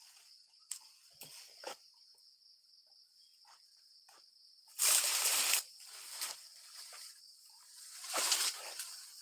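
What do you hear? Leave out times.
Knocks and rustles of a dodos chisel on a long pole working at an oil palm's fronds.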